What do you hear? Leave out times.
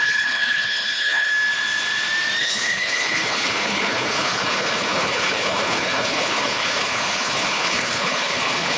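McDonnell Douglas MD-11 trijet's engines spooling up for takeoff.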